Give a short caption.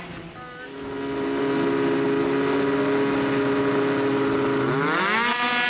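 Racing snowmobile engines at full throttle.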